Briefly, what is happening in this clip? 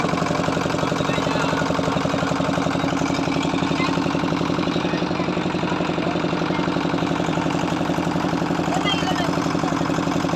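Engine of a wooden passenger boat running steadily at an even pitch while under way on the river.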